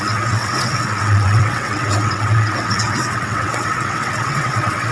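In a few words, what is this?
simmering soup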